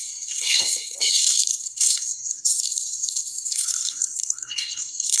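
Water-soluble NPK fertilizer solution being poured over orchid leaves, stems and roots, splashing and pattering in short irregular bursts.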